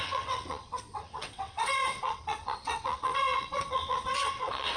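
Chicken clucking: a run of short, repeated calls, several a second, louder around the middle.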